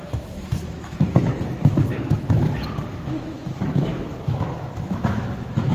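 Friesian horse's hooves striking the sand footing of an indoor arena: a steady run of dull, muffled hoofbeats.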